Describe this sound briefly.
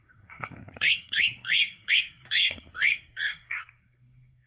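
A young cockatiel singing.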